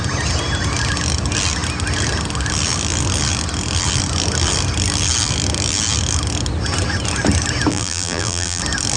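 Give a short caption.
Fishing reel being cranked, its gears and ratchet clicking steadily as a hooked fish is reeled in against a bent rod.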